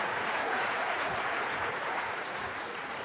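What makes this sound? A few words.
applause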